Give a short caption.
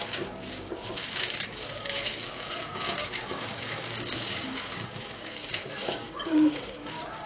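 Petit beurre biscuits crunching and crackling as they are crushed by hand in a glass bowl, with light clinks of hands against the glass.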